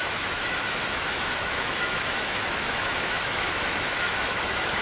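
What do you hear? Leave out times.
28-type sisal processing machine running: a loud, even mechanical din with two steady high tones running through it.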